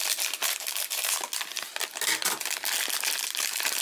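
Plastic surprise bag of hockey cards crinkling and crackling as it is handled and opened by hand.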